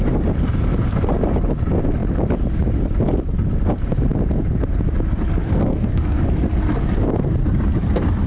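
Strong wind buffeting the microphone on an open fishing boat: a loud, steady, low rumble.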